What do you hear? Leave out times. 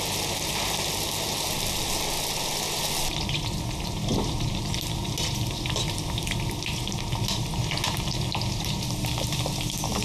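Pieces of beef fat frying in a black iron pan over a gas flame, a steady sizzle as the fat renders out into the pan.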